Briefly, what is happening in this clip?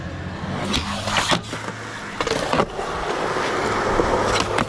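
Skateboard wheels rolling on smooth concrete, growing louder, with sharp clacks of the board's tail and deck striking the ground as tricks are popped and landed.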